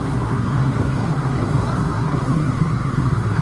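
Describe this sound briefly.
Steady road traffic noise of motor vehicles, heard from a bike riding through city streets.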